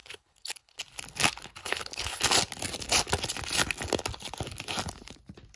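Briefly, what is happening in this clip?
Trading-card pack wrapper being torn open and crinkled by hand.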